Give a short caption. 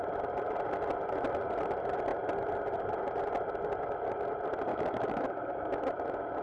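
Motorcycle engine running at a steady pitch.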